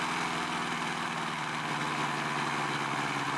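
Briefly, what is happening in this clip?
Helicron propeller car's engine running and its front propeller spinning as the car drives slowly, a steady drone whose pitch rises and falls several times with engine speed.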